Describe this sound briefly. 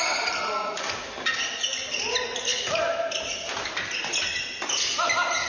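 Badminton doubles rally: repeated sharp racket hits on the shuttlecock, mixed with short squeaks of court shoes on the wooden floor as players lunge.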